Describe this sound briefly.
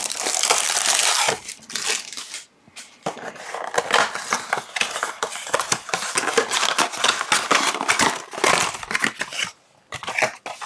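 Trading card packs and blaster box packaging being ripped open: foil wrappers tearing and crinkling in bursts, with short pauses between.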